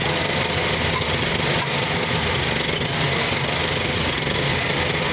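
R180 single-cylinder diesel engine running at a steady speed after its rebuild, a loud, even mechanical beat.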